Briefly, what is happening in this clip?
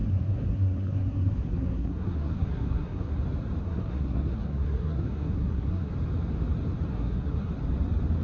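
Steady low rumble in the cabin of an Airbus A380 taxiing, its engines running at taxi power.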